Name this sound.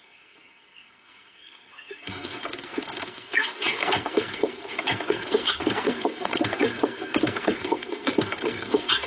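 stationary engine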